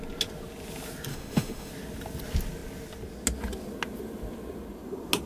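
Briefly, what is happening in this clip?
Scattered small clicks and taps as light fittings are handled and fixed to a wooden ceiling, about eight of them at irregular intervals.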